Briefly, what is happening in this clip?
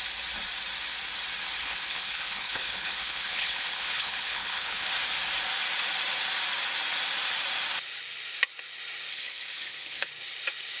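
A kitchen knife taps and scrapes irregularly on a wooden cutting board as onion is finely chopped.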